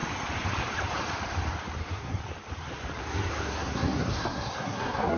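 Sea waves washing and breaking on a rocky shore, with wind buffeting the phone's microphone as a low rumble. The surf swells louder a couple of times in the second half.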